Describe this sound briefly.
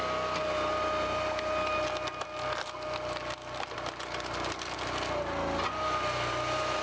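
Engine-driven firewood processor running steadily while its splitter forces log rounds through the wedge, with wood cracking and splintering as the pieces split.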